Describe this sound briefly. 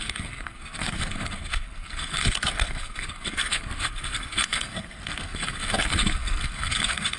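Mountain bike descending a rough dirt trail, heard from a camera mounted on the rider: constant clatter and rattle of the bike and tyres over the rocks and roots, with a rushing noise.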